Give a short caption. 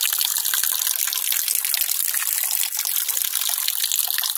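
Rushing water, like a stream or small waterfall.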